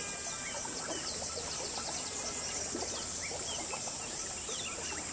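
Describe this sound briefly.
Jungle ambience.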